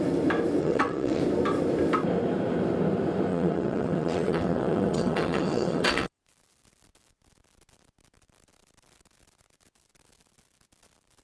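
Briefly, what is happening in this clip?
Steady roar of a propane forge burner, with light metallic clinks of a steel scale-armor piece as it is lowered into a quench tank for hardening.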